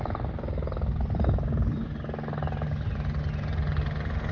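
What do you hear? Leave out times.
Low-flying crop-spraying helicopter approaching.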